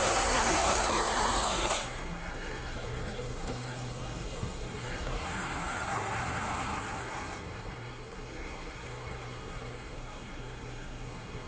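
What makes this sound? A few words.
chips crushed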